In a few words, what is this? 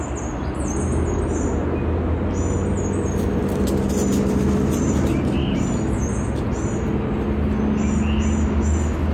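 chirping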